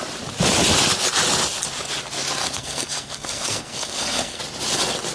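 Shop rag rubbing over the aluminium engine crankcase, an uneven rustling with a few small sharp clicks from hands and parts.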